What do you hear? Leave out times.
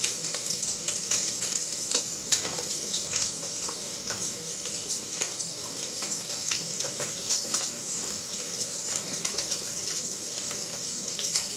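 Rockfish fillet frying in butter in a stainless steel pan over high heat: a steady sizzle with constant small pops and crackles as the first side sears.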